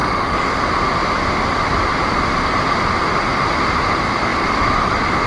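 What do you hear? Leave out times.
A 20 m waterfall and its stream, heard as a steady rush of falling water.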